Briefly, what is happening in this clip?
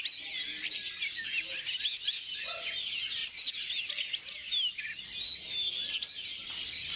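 Oriental magpie-robins singing in competition, many birds at once: a dense, continuous chorus of overlapping whistles, chirps and rapid trills.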